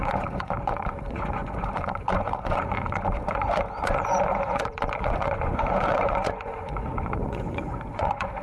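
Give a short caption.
Mountain bike riding over a rough dirt trail: a steady rushing noise with frequent irregular rattles and knocks from the bumps.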